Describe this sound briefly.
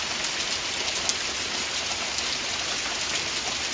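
Steady heavy rain: a dense, even hiss of falling rain with fine drop patter mixed through it.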